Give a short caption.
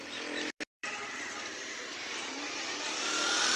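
Outdoor traffic noise.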